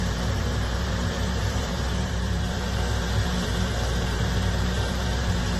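Small bench belt sander running steadily while a golf club's ferrule is turned down against its narrow belt. Its motor hums evenly under a constant sanding hiss.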